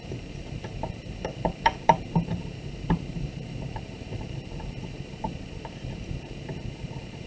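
Wooden dowel rolling out a slab of clay on a wooden board: a scatter of light taps and knocks, busiest in the first three seconds and sparser after.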